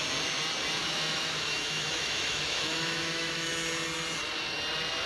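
A pack of small moped engines buzzing steadily on the move, with wind rushing over the microphone.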